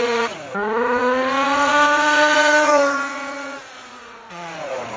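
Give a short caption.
Taylor RC 35cc two-stroke gas engine of a 1/5 scale MCD XS5 Max RC car, revving up and down in long sweeps as the car drives.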